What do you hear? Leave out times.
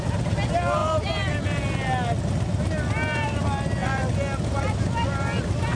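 Harley-Davidson motorcycles' V-twin engines running with a steady low rumble, heard from on one of the bikes.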